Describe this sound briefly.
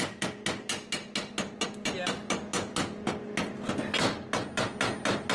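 Steel chipping hammer knocking slag off fresh 6013 stick welds on a steel angle bracket.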